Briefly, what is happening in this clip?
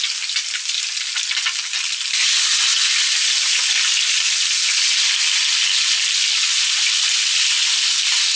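Fish fillets sizzling in hot oil in a frying pan on a portable butane stove.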